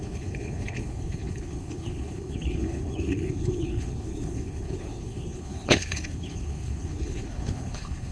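Low, uneven rustle of handling noise on a body-worn camera's microphone while a caught bass is held and weighed, with one sharp click about two-thirds of the way through.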